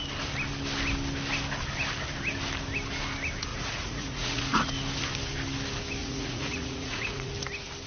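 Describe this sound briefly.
Labrador puppies and their father dog making small yelps and whines as they run through grass.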